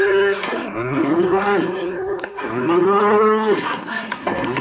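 Young water buffalo calling: three long bawls in a row, each rising and then sliding down at the end.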